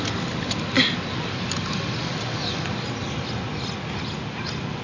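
Light clicks and knocks of a hex key and screws as the plastic recoil-starter housing is fitted back onto a small four-stroke engine, the sharpest knock about a second in, over a steady low background rumble.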